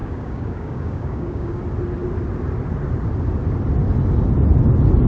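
Low rumble of an airplane coming in to land, growing steadily louder as it approaches.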